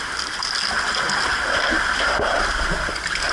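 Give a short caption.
Seawater washing against the rocks, a steady watery hiss, with scattered light clicks of a knife blade working into a sea urchin's shell.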